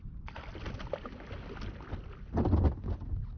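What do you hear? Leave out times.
Water splashing and sloshing at the boat's side as a big hooked smallmouth bass is played to the net.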